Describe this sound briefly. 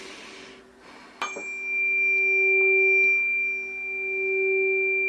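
Tuning forks ringing in pure sustained tones, with a high overtone above the main note.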